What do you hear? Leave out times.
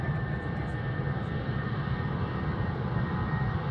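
Airbus A320 jet engines running as the airliner rolls along the runway.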